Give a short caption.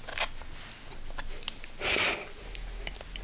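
Small clicks and scrapes of a slim metal prying tool working against a metal makeup compact and its glued pan.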